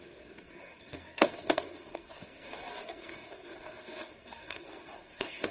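Two sharp knocks a fraction of a second apart about one and a half seconds in, over faint rustling and shuffling.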